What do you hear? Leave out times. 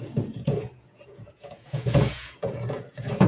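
Clear plastic water-filter housing being twisted by hand on its threaded fitting, the plastic rubbing and creaking in several uneven bursts.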